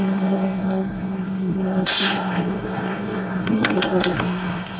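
Air Arms S400 pre-charged pneumatic air rifle firing a single shot through a chronograph: one sharp crack about two seconds in. About two seconds later come three quick, lighter clicks.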